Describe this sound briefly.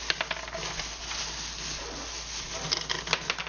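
Whole hazelnuts poured from a crinkling plastic bag into the plastic bowl of a mini food chopper, rattling and clicking against the bowl and each other in an irregular stream of small taps.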